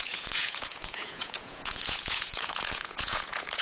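Foil trading-card pack wrapper crinkling and rustling in the hands, a run of quick crackles that thickens about halfway through and again near the end.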